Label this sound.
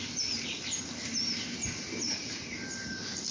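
bird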